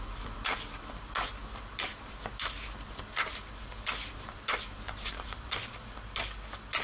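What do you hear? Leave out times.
A deck of astrology cards being shuffled by hand.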